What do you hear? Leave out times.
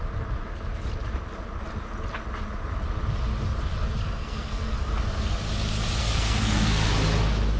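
Wind buffeting the microphone while riding along a mountain road.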